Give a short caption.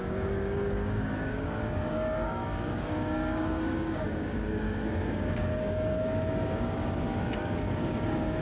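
McLaren P1's twin-turbo V8 heard from inside the cabin at full throttle on track, its note climbing again and again with sudden drops at each upshift.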